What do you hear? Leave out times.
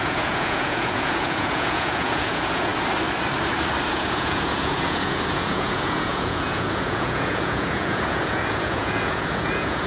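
Rain-swollen river in flood, fast muddy water rushing steadily over the shallows.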